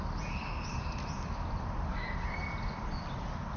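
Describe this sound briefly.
Wild birds chirping in short calls and whistles over a steady low rumble of wind, with a few faint taps and rustles as a carrion crow probes wet leaves in a shallow puddle.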